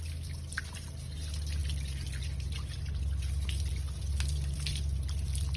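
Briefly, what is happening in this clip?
Water from a garden hose running through a wet Siberian husky's coat and splashing and dripping onto a tiled floor.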